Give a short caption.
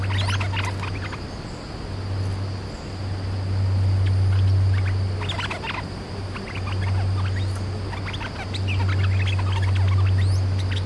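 Stripe-throated bulbuls calling in scattered bursts of quick chirps, over a steady high insect whine and a low hum that comes and goes.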